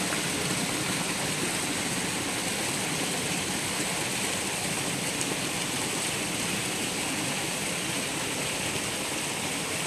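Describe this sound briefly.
Steady splashing and churning of water from a dense crowd of red tilapia thrashing at the surface, the mass feeding rush of farmed fish.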